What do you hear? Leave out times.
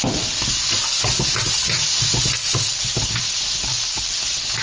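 Ground pork and diced vegetable stuffing sizzling steadily in a nonstick frying pan as it is lightly seared, stirred with a wooden spatula that taps and scrapes against the pan about a dozen times.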